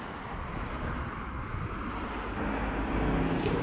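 Road traffic: a car approaching along the road, its engine and tyre noise growing steadily louder toward the end.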